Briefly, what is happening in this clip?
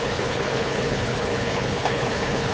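Countertop blender blending an iced coffee frappé with banana and milk.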